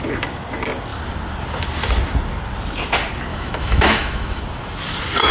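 Steel hand tools clinking and clanking against a trailer hitch ball and ball mount as a large adjustable wrench and pliers are fitted to the ball and its nut. There are a few sharp metallic knocks, the loudest near the end.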